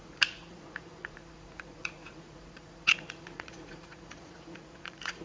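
A few faint, scattered plastic clicks and taps as a screwdriver tip prises at the snap-in retaining tabs of a Mercedes C-Class window switch panel's housing, the clearest a little after two and a half seconds in.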